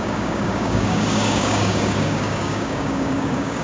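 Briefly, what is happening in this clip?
Steady road-traffic noise.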